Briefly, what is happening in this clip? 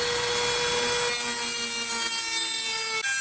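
Small Dremel-type rotary tool with an abrasive cut-off wheel, whining at high speed as it cuts through a rusted bolt on a steel exhaust clamp.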